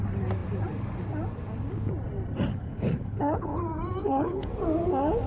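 Sea lions calling: two short, sharp barks a little under halfway through, then a run of wavering calls that rise and fall in pitch.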